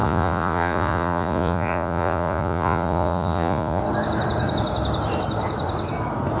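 A small bird's rapid, high trill, heard twice: a short burst about three seconds in, then a longer run of about two seconds. Steady outdoor background noise runs underneath.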